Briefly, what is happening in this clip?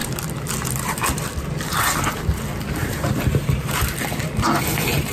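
Paper and plastic film rustling and crinkling as a plastic-covered diamond painting canvas is rolled up by hand around a tube, with a few sharper crinkles.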